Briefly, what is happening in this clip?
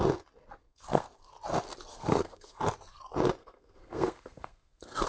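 Chunks of ice being bitten and chewed, close to the microphone.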